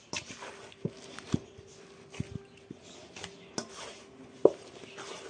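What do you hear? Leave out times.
Wheat-flour (atta) dough being kneaded by hand in a steel bowl: irregular soft knocks and squishes as the fist presses and folds the dough against the bowl.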